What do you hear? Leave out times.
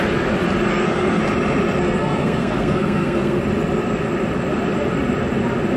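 Fidget spinner whirring steadily on its bearing after a flick.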